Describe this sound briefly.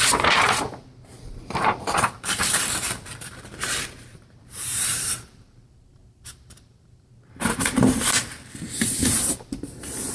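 A sheet of white paper rustling and crinkling as hands fold it in half and press the crease flat against a table.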